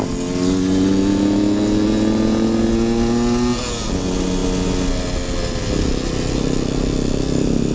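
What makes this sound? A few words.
motorcycle engine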